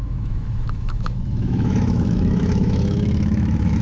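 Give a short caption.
Car engine and road noise while driving a winding mountain road, with the engine note shifting up and down.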